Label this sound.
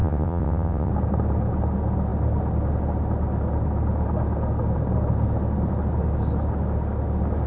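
aircraft engine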